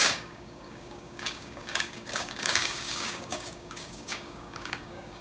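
Paper and plastic packing material rustling and crinkling as it is handled and pulled from a cardboard box, in short scattered bursts.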